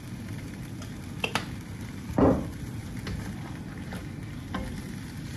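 Chicken and broccoli stir-fry sizzling steadily in a wok, stirred with a wooden spatula. A sharp knock comes about two seconds in, with a few lighter clicks.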